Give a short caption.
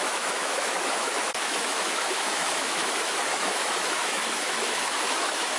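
Fast-flowing river rushing steadily: an unbroken hiss of moving water.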